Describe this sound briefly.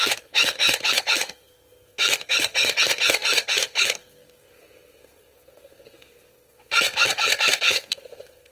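Electric airsoft rifle (AEG) firing up close.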